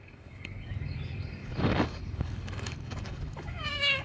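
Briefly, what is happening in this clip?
A cat meowing several times in short cries.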